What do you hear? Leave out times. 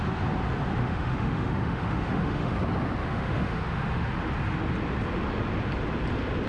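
Steady wind rush and road noise from a Kaabo Mantis Pro SE electric scooter riding at speed along a paved path, heard through a handlebar-mounted camera microphone.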